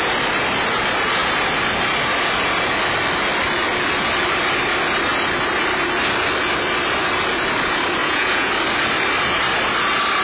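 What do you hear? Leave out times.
MD 902 Explorer NOTAR helicopter descending and landing. Its main rotor and turbines make a loud, steady rushing noise with a faint high whine over it.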